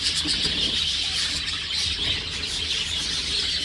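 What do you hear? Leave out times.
A flock of budgerigars chattering and warbling without pause, many short chirps and squeaks overlapping, over a steady low hum.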